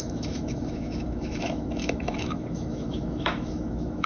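Small paint jar's screw lid being twisted off and set down: faint rubbing and light clicks, with two sharper ticks about three and a half seconds in and just after four.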